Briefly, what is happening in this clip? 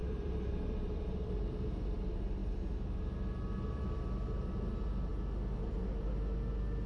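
Agusta AW119 helicopter's PT6B turboshaft engine and rotor running on the ground, heard from inside the cockpit.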